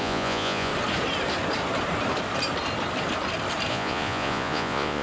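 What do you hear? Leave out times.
Narrow-gauge passenger carriages rolling past on the rails: a steady rumble of wheels on track with occasional clicks.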